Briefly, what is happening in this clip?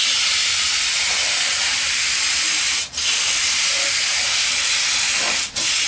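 Compressed-air gravity-feed spray gun spraying POR-15 rust-preventative paint in about eight passes: a steady, loud hiss of air and atomised paint that cuts off briefly between trigger pulls.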